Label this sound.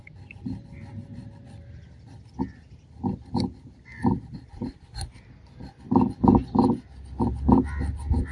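file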